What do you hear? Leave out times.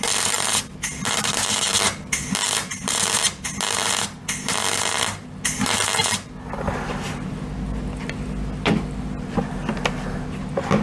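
MIG welder crackling in short bursts as a repair panel is welded onto a car's steel sill.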